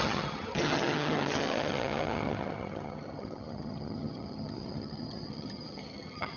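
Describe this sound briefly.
Aerial fireworks bursting overhead.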